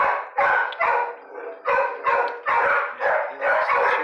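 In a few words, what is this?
dog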